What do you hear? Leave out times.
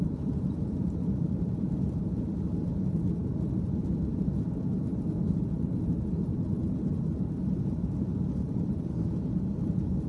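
Jet airliner cabin noise during the climb after takeoff: a steady low rumble of engines and airflow heard from inside the cabin.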